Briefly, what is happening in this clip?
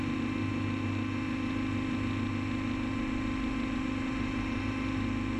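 Electric motors and propellers of an RC multicopter heard from its onboard camera: a loud, steady hum of several tones.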